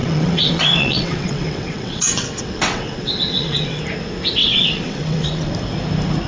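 Small birds chirping in the background, with short repeated chirps. A few sharp wet clicks and splashes come from hands handling a raw pig brain over a steel basin of water; the loudest is about two seconds in.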